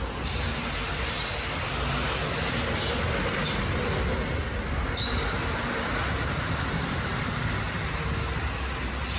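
Diesel engine of a rear-loading refuse compactor truck running with a steady low rumble as the truck pulls away and turns, with a few short high chirps over it.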